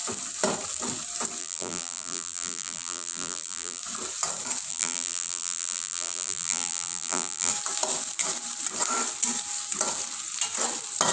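Chopped shallots, garlic and green chilies sizzling in hot oil in a wok, with a metal spatula scraping and tapping against the pan again and again as they are stir-fried. The aromatics are being sautéed until fragrant.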